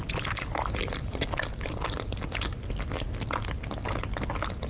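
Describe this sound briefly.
A person eating: biting and chewing crunchy food, with many irregular sharp crunches.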